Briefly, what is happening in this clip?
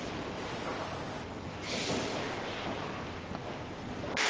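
A karateka's forceful, hissing breaths while performing a kata.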